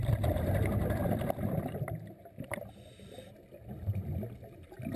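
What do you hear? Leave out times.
Scuba diver breathing through a regulator underwater.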